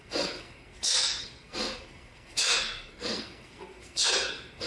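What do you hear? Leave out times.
A man's sharp, forceful breaths in rhythm with two-handed kettlebell swings.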